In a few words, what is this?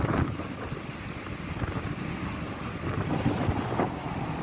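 wind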